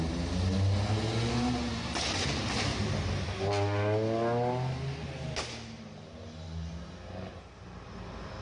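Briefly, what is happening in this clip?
Cars driving past on a road with engines revving.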